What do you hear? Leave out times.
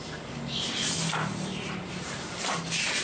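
Magazine pages being turned and handled, with a few soft papery rustles and slides.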